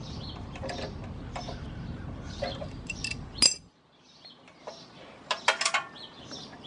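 Small metal parts of a pressure-washer unloader valve, the nut and spring, clinking as they are taken off by hand: one sharp clink about halfway and a quick cluster of clinks near six seconds. Birds chirp in the background throughout.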